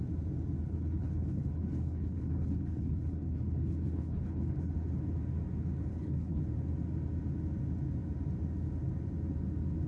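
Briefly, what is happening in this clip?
Steady cabin rumble of a Boeing 737-900 climbing after takeoff, heard from a seat over the wing: its CFM56-7B turbofans at climb thrust and the airflow over the fuselage, with faint steady whining tones above the rumble.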